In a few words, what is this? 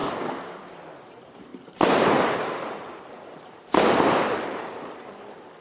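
fireworks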